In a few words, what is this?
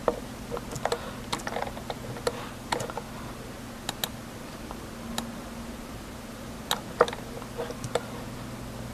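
computer keyboard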